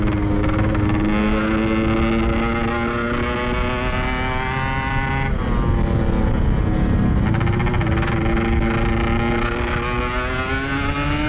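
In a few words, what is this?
motorcycle engine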